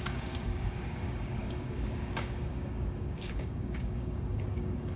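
Steady low background rumble with a steady hum, broken by a few small clicks and rattles.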